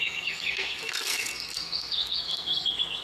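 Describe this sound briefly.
Birds chirping continuously.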